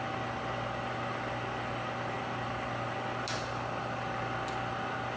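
Bridgeport 2J milling machine's 2 HP head running steadily, spindle turning with the quill power feed driving down: an even motor hum with a thin steady whine over it. A sharp click about three and a half seconds in, with a fainter one about a second later, as a feed lever on the head is worked.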